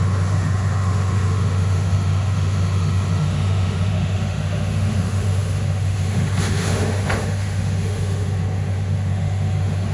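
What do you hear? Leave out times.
Diesel engine of a Hitachi ZX210F amphibious excavator running steadily while the arm digs in the river.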